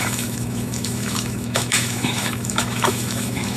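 Hand squishing and mixing moist cornbread dressing in a disposable aluminium foil pan: soft wet squelches and light ticks against the foil, with one sharp click about two seconds in. A low steady hum runs underneath.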